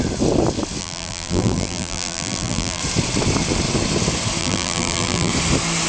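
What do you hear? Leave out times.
Radio-controlled model boat running at speed.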